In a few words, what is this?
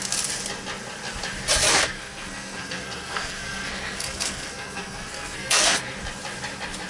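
shovel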